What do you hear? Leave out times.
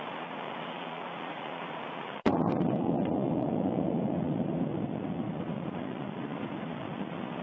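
Sound of an erupting volcano, recorded at a volcano other than Kīlauea: a steady noise.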